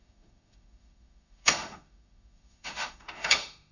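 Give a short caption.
Hands working the rest and fittings of a small diamond-wheel tool grinder.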